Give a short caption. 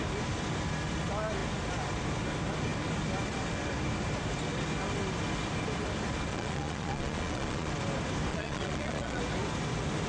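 Fire engine running steadily: a loud, constant drone with a couple of faint steady whining tones.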